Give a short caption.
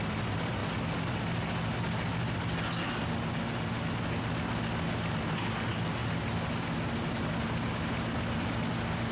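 Large antique tractor engine running steadily after a cold start, with a heavy, even note.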